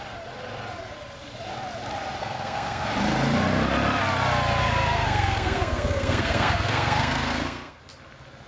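Small 50 cc motorbike engine running as the bike is ridden up close, getting louder with a whine that falls in pitch, then running more quietly from about seven and a half seconds in.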